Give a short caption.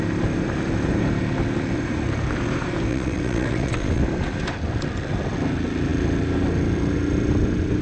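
Barton Volcano 50cc moped engine running under way.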